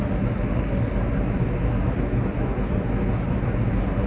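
Steady low hum with faint hiss: background noise of the recording, with no distinct event.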